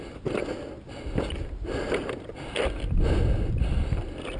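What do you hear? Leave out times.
Loose volcanic scree crunching and clattering under hands and boots during a steep scramble, with irregular sharp clicks of rock on rock.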